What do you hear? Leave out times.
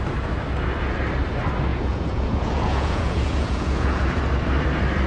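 Missiles in flight: a steady, deep rocket-motor rumble.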